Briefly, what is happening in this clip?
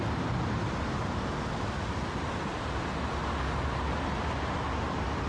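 Steady city street traffic.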